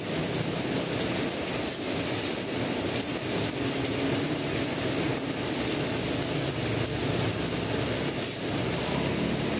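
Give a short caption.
Heavy tropical downpour: a loud, steady hiss of rain pelting the road and nearby roofs.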